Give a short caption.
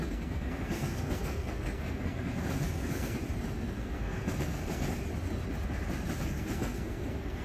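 Freight train of garbage container cars passing on the near track: a steady loud rumble of steel wheels on rail with a repeated clickety-clack of the wheels clicking over the rails.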